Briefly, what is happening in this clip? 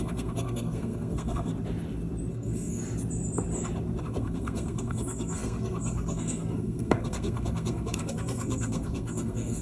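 A metal coin scratching the coating off a scratch-off lottery ticket: faint, quick, continuous scratching strokes with a few sharper clicks along the way.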